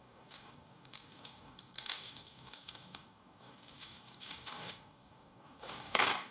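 A small fortune cookie being broken apart by hand and its paper fortune pulled out: short bursts of crinkling and crackling, several times with pauses between.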